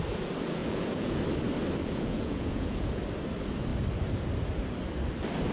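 Surf breaking on the barrier reef, a steady noisy rush of waves, mixed with wind on the microphone. The sound turns abruptly duller about five and a half seconds in.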